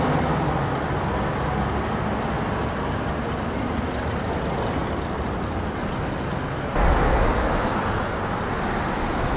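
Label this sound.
traffic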